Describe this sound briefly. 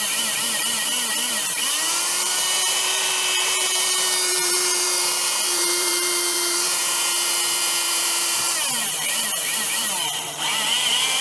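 Electric motor of a mixer grinder running continuously, its pitch wavering up and down again and again.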